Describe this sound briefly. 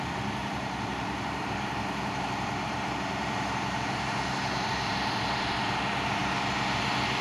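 Air-cooled Deutz diesel engine of a 1962 Magirus-Deutz hose truck running at low speed as the truck creeps along.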